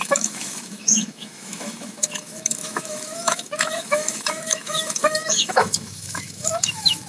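Chickens clucking and calling in the background: a drawn-out call near the start, more clucks through the middle and a quick wavering run of calls near the end. Scattered soft clicks and squelches come from a hand mashing fish and vegetables on a ceramic plate.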